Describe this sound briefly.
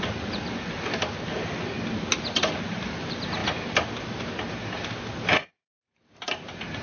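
Scattered clicks, taps and small metal rattles of hands working on a lawn mower's engine parts, with no engine running, over a steady background hiss and a thin high steady tone.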